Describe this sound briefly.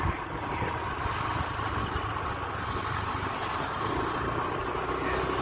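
Small two-wheeler engine running steadily at low speed while riding, with wind and road noise.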